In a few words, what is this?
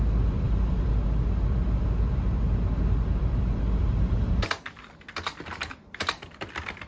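car interior, keyboard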